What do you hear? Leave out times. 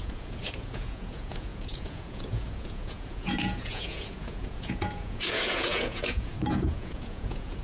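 Slime being stretched, folded and squeezed by hand, giving clusters of quick sticky crackling clicks, with quieter stretches in between.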